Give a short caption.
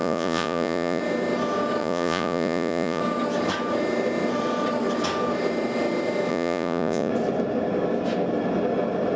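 Forging machinery running steadily as hot steel is flattened and reheated: a powered rolling mill and gas forge burners make a continuous mechanical drone with a steady whine.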